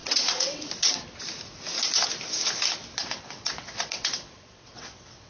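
Pencil scratching and tapping on paper as scores are written down: a quick run of short, sharp strokes that thins out about four seconds in.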